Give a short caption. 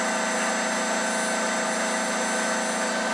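Offshore crane's engine and hydraulic power unit running steadily, heard from inside the operator's cab: a low hum under a constant high whine.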